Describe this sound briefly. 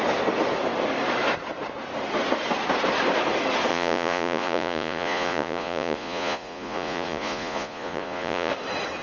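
Intermodal freight cars carrying trailers and containers rolling past on the rails, with a steady rumble and wheels clicking over the rail joints. The sound swells and eases as cars go by.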